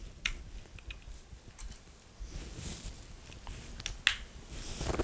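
Several sharp, spread-out clicks and light knocks of plastic and metal as a detachable-blade pet grooming clipper and its snap-on comb guard are handled. The clipper is not running.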